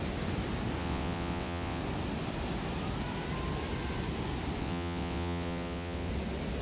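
Large waterfall in heavy flow: a steady, dense rush of falling water.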